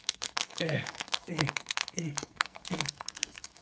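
Plastic pouch packaging crinkling and crackling as it is pulled and torn open by hand, with several short voiced sounds of effort in between.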